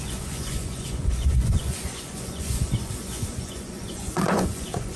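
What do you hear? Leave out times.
Chickens clucking in the background.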